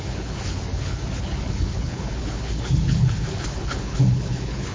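A round watercolour brush dabbing and dragging on rough watercolour paper, a scatter of faint dry ticks and scrapes as green paint is stippled on for foliage. Two brief soft low thumps come about three and four seconds in.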